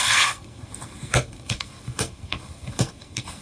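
A bone folder rubbed along cardstock to crease and reinforce paper hinges: a short scraping rub, then a run of light, sharp clicks about two a second.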